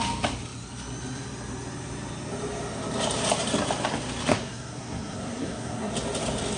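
Electric centrifugal juicer running and grinding fruit fed down its chute, with a few louder bursts of grinding and rattle about three to four and a half seconds in.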